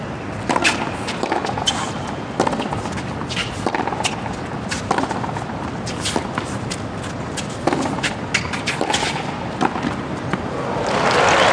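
Tennis ball struck back and forth by rackets in a hard-court rally, a sharp pop roughly once a second. Near the end crowd applause and cheering swell up as the point is won.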